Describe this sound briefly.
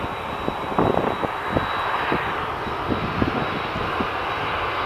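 Jet airliner engine noise from across the airfield.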